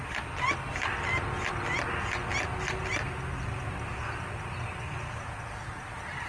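A run of about nine sharp clicks in the first three seconds or so, with short bird chirps between them and a few more near the end.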